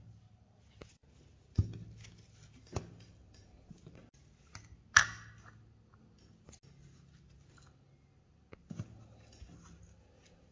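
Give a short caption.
Steel parts of an Astra 4000 Falcon pistol clicking and knocking as it is reassembled and handled.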